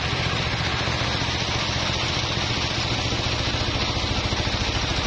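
Band sawmill's drive engine running steadily, a low drone with a fast, even pulse.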